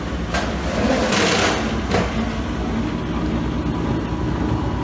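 Vector TF-156 roller compactor running with a steady low machine hum. A brief loud rush of noise comes about a second in, with a click just before and another just after.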